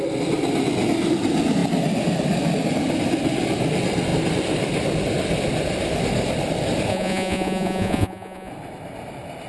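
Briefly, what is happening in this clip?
Reading & Northern 425, a 4-6-2 steam locomotive, passing close by with a loud rushing noise after its whistle cuts off. After a cut, the same locomotive's steam whistle blows a long chord of several tones as it approaches.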